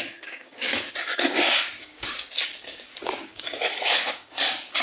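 A small cardboard gift box being opened and handled: a string of irregular rustles and scrapes of cardboard and paper.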